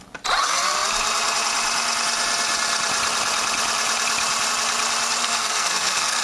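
Electric drill spinning a Mix-Stir wand in a glass carboy of wine. It starts under half a second in, spins up and then runs at a steady speed, stirring the wine to drive the dissolved carbon dioxide out (degassing).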